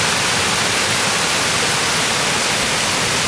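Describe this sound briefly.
Small mountain waterfall cascading down rock slabs: a steady, even rush of water.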